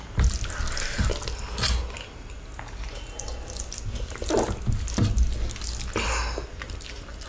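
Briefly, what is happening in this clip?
Eating rice and kuzhambu by hand from a steel plate: wet squishing as the fingers mix and gather the rice, fingers scraping the steel, and chewing, in irregular short bursts over a steady low hum.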